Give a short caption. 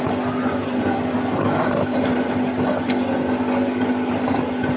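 Plastic fish-transport bag crinkling and crackling as it is handled and opened in the tank.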